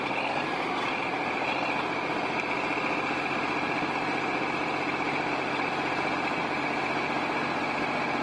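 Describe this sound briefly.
Chetra T11 crawler bulldozer's diesel engine running hard.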